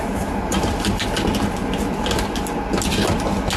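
Irregular light clicks and taps of small tools and wire being handled on a hard bench while setting up to solder, a quick cluster about half a second in and scattered single clicks after, over a faint steady hum.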